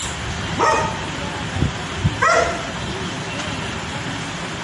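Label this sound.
dog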